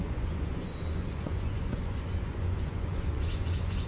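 Outdoor ambience: a steady low rumble with a few faint, short bird chirps now and then.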